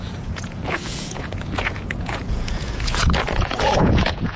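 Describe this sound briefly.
Footsteps on an icy path, with scattered small clicks.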